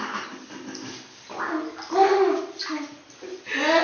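Water splashing in a bathtub as a toddler's hands wash a rubber duck. The toddler babbles a couple of times, about halfway through and again near the end.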